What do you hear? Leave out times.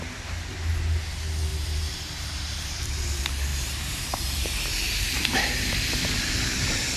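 A car driving past on a wet, snowy road.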